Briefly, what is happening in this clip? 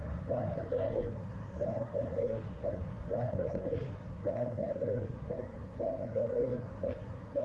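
A pigeon cooing over and over.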